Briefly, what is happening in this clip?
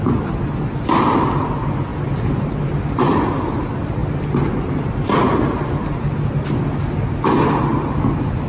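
Tennis ball struck by rackets and bouncing on an indoor hard court during a rally.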